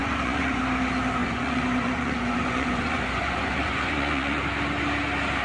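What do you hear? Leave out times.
Crawler bulldozer's diesel engine running under load as the dozer climbs a steep bank, its pitch rising and falling several times as the throttle is worked.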